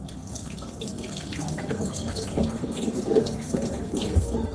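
A bathroom tap running steadily into the sink while the safety razor is rinsed between shaving strokes. The water is shut off suddenly near the end.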